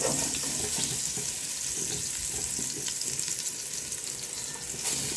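Hot ghee sizzling in a large aluminium pot as crumbled string hoppers are dropped into it by hand, a steady frying hiss with small crackles.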